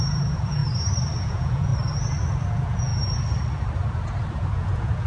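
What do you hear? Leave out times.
Steady low outdoor rumble.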